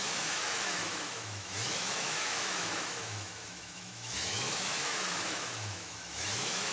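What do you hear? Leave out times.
A 1964 Pontiac GTO's 389 V8 warming up after a cold start.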